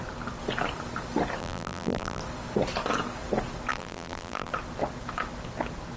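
A person gulping soda from a can: soft, click-like swallows at an irregular pace, about one or two a second, faint against room tone.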